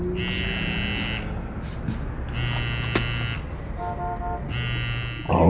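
An electric buzz sounding in pulses of about a second each, repeating several times with short gaps between them.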